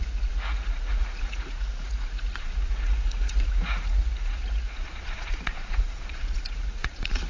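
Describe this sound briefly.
Open canoe being paddled in calm water: soft swishes and lapping of water at the hull, a few sharp knocks, and a steady low rumble underneath.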